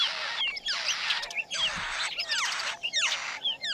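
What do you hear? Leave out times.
Laughingthrush nestlings begging for food from the parent at the nest.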